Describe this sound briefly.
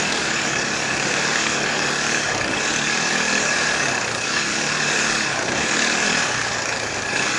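Enduro motorcycle engine running as the bike rides along, revs rising and falling, over a steady rushing noise.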